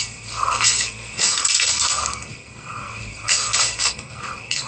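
Footsteps pushing through garden undergrowth: irregular crunching and rustling of leaves and stems.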